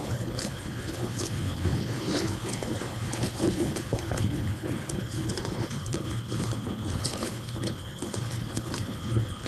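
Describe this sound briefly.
Sheep grazing: faint, irregular crunching and tearing as they crop grass and chew.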